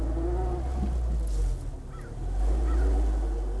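A 2008 Honda Civic Si's four-cylinder engine, breathing through a catless header and Invidia Q300 cat-back exhaust, running at low revs inside the cabin as the car pulls along on a new Exedy Stage 1 clutch and light flywheel. The low drone dips briefly about two seconds in, then picks up again.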